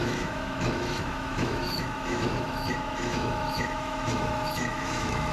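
Vertical milling machine cutting a metal workpiece held in a vise: a steady whine of the motor and spindle with irregular sharp metallic ticks from the cut.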